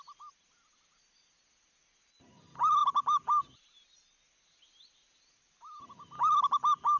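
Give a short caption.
Zebra dove (perkutut) cooing.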